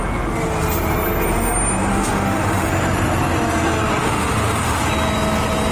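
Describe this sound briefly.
New York City transit buses, an Orion V diesel and an Orion VII Gen-I diesel-electric hybrid, running and pulling away from the curb over street traffic.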